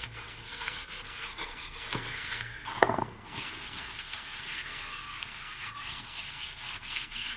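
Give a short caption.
A cloth rubbed back and forth over the wood of a small wooden box, wiping on a finish, in irregular scrubbing strokes.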